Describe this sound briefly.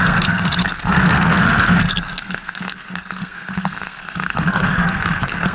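Falling waterfall water splashing directly onto the camera, heard close up as a noisy wash with many small droplet hits.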